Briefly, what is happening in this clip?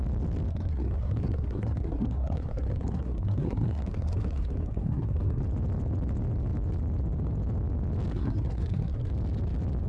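Off-road race truck engine running hard at speed, loud and steady with a deep rumble.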